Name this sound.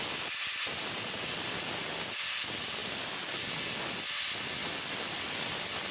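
angle grinder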